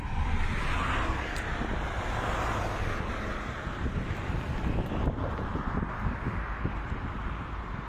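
A car driving along a road: wind rushing over the phone's microphone, which is held out of the car window, over a steady low rumble of road noise.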